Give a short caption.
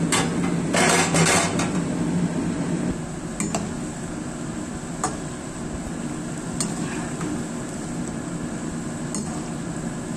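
A metal slotted spoon clinks and scrapes against a frying pan as luqaimat dough balls are stirred and lifted from hot oil. About a dozen separate clinks.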